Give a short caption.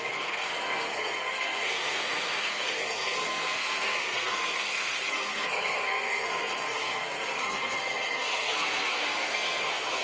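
Wet vacuum used for carpet cleaning, running steadily with a constant whine while its hose tool is worked over the carpet.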